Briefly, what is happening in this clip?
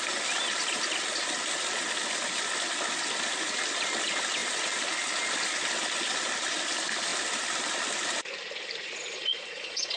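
Thin waterfall falling from a rock overhang and splashing into a shallow pool: a steady rushing hiss.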